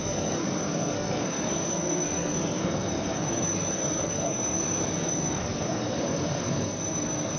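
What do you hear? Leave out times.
CNC machining centre's high-speed spindle running with a steady high whine while the cutter mills an impeller in 5-axis simultaneous motion on a tilting rotary table, over a constant rush of cutting and machine noise.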